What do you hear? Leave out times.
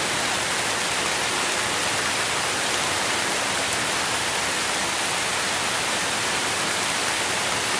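Steady rain falling, an even hiss with a fine patter of drops that holds constant throughout.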